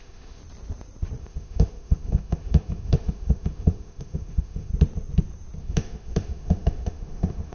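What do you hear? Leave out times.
Embroidery needle stabbing in and out of fabric stretched taut on a wooden frame.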